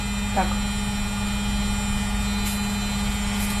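A steady low electrical hum, with a couple of faint clicks late on.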